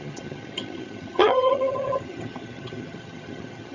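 A pet's short, high-pitched whine about one and a half seconds in: it slides sharply up, then holds a slightly wavering pitch for under a second.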